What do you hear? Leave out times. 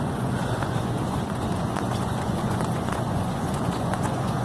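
Steady light rain, with scattered ticks of drops hitting an umbrella overhead and footsteps on wet pavement.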